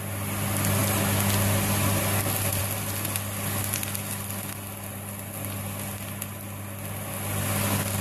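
Chopped onions, green chili and freshly added capsicum sizzling in hot oil in a wok, over a steady low hum.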